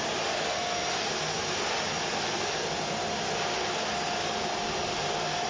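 Canister vacuum cleaner running steadily, its floor brush being pushed across a wooden floor: an even rushing noise with a steady whine over it.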